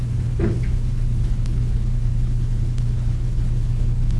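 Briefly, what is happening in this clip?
Steady low hum with a faint background rumble.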